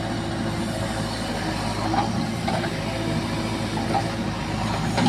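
Diesel engine of a JCB 3DX backhoe loader running steadily while its backhoe works a load of soil, with a few faint knocks.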